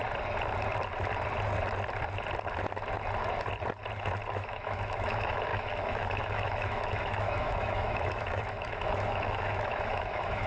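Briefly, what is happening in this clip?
Mountain bike riding over a dry dirt trail: steady noise of knobby tyres rolling over dirt and loose stones, with the bike rattling over the bumps.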